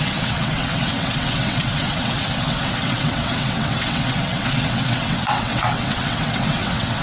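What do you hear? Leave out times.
Sliced carrots and onions sizzling steadily in hot oil in a non-stick frying pan as they are stir-fried, with a handful of sharp clicks of the spatula against the pan.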